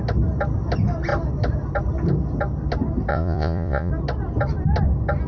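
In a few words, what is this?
turn signal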